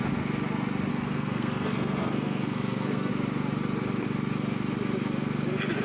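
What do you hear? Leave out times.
A steady engine hum with a slight regular pulse, under the indistinct voices of a crowd, with a few faint clicks.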